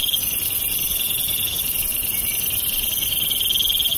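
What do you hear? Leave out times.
Night insects calling together.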